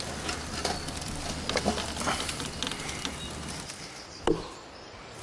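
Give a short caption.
Damp wood ashes tipped into a metal cooking pot of water, a quick patter of small clicks and clinks.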